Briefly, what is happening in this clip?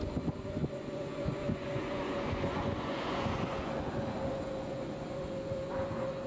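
Electric motorcycle's motor whining steadily under load on a steep climb of about 17%, over wind and road noise; the whine's pitch sinks slowly.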